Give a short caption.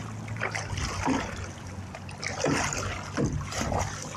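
Kayak paddle strokes.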